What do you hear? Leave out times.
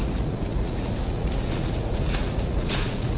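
Steady insect chorus in the woods: a continuous high-pitched shrill drone that does not let up, with a few faint clicks now and then.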